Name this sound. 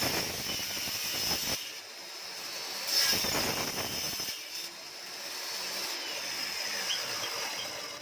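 table saw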